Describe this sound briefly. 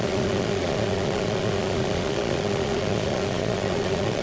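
Cummins ISC inline-six diesel of a Blue Bird CS transit bus running at a steady speed, heard from inside the passenger cabin as an even drone.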